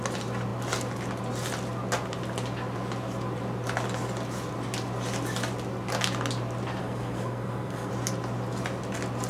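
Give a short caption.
Plastic bag of brown sugar crinkling and rustling in short, scattered bits as a spoon scoops and packs the sugar, over a steady low hum.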